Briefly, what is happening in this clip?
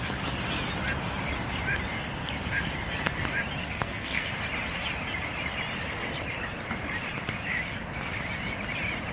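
A flock of common starlings chattering: a dense, continuous chorus of short high calls over a steady low background rumble.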